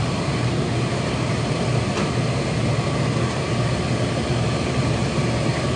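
Steady low hum with a hiss, like a fan or motor running without a break.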